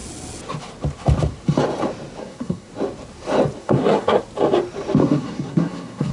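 Butter being rubbed by hand around the inside of metal loaf pans: a run of irregular soft rubbing and scraping strokes, with a few light knocks, starting about a second in.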